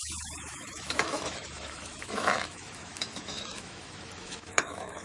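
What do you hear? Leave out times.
Perforated metal ladle stirring a curry in a clay pot, with scattered light clinks and scrapes against the pot, over a low steady hum in the background.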